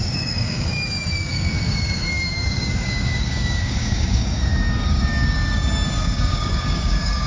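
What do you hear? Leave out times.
Aircraft turbine whine, several high tones sliding slowly down in pitch over a steady low rumble.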